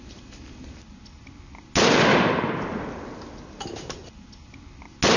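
Two gunshots about three seconds apart, each very loud and echoing for over a second as it dies away.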